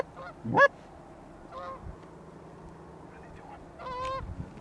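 Goose honks: two loud, short honks that swing up in pitch within the first second, then a fainter honk about two seconds in and a longer one about four seconds in.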